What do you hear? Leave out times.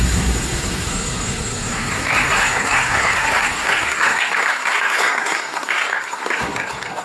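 A low rumble with a faint steady high tone.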